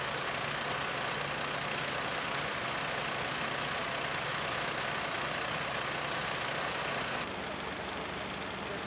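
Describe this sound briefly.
Fire engines idling steadily: a continuous engine rumble with a low hum.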